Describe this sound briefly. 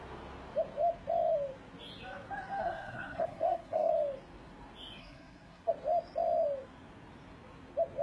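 Spotted dove cooing.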